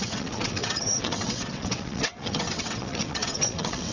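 Deutz E3 stationary gas engine running, its valve gear and flywheels turning, with a busy clatter of clicks and a brief dip in loudness about two seconds in.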